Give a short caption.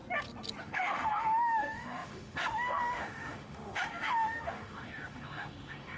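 A dog yipping and barking several times, short high calls that bend up and down in pitch.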